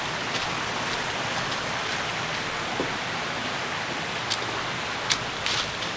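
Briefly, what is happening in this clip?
Steady rushing outdoor ambience, an even hiss, with a few soft clicks at irregular moments.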